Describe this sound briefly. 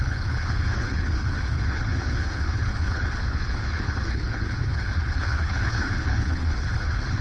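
Yamaha Ténéré motorcycle cruising at steady speed on a paved road: a constant low rumble of wind buffeting the microphone over engine and tyre noise, with no change in pace.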